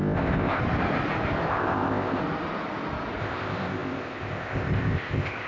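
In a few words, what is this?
jet airliner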